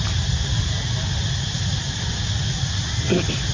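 Steady outdoor ambience of insects buzzing, over a low rumble. A short vocal sound comes about three seconds in.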